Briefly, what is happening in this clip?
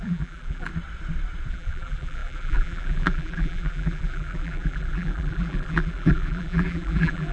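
Muffled rumble of wind and road noise picked up by a helmet-mounted GoPro Hero3 while riding a bicycle, growing louder as the bike moves off, with a few sharp clicks and knocks.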